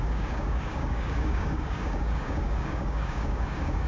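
Electric commuter train passing close by at speed: a loud, steady rush of wheels on rails and air, with a faint regular pulsing from the passing cars.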